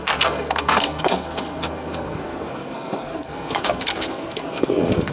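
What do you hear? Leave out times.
Light metallic clicks and clinks of small parts and tools being handled while working inside an opened TV set.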